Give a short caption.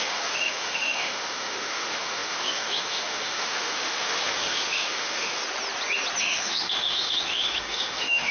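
Outdoor birdsong ambience: scattered chirps and short trills from several small birds over a steady hiss.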